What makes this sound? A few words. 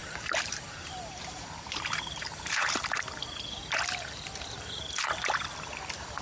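hands in mud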